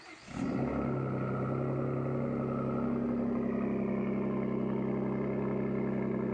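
Ford F-150 EcoBoost twin-turbo V6 cold-starting: it fires about half a second in and then runs loud and steady.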